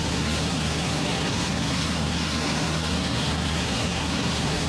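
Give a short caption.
Piper PA-28-161's four-cylinder Lycoming engine and propeller running steadily in flight, heard as a constant drone inside the cockpit.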